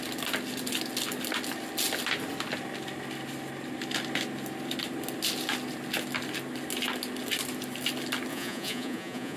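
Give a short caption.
Wood being worked with hand tools: many sharp knocks, cracks and splintering sounds, denser in the latter part, over a steady low hum.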